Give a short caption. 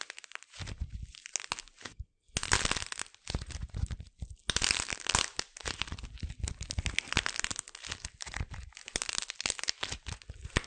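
Dried clay shell cracking and crumbling between the fingers: dense, continuous crackling and crunching.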